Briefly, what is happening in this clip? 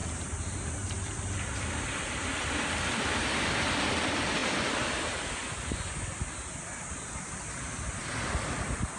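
Small waves washing onto a sand beach: the surf swells and eases in a slow wash, with wind buffeting the microphone.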